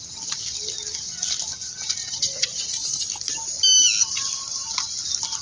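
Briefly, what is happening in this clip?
Sheep grazing close by, tearing and chewing grass in soft irregular clicks, over high bird chirping.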